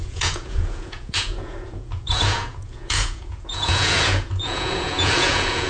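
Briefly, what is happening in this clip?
Cordless screwdriver with a Phillips bit driving a plastic self-tapping drywall anchor into drywall.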